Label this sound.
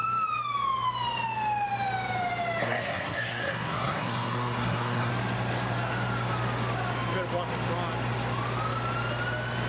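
siren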